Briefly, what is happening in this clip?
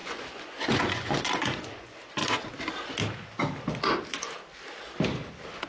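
Irregular knocks, thuds and scrapes of a person clambering down through a mine passage, with feet and hands striking and scuffing against rock.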